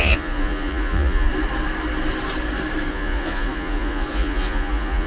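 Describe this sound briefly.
Kitchen work sounds.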